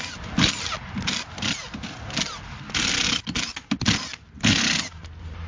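Cordless impact wrench running lug nuts off a Bobcat S185 skid-steer wheel hub, in a string of short bursts with a longer run about halfway and another near the end.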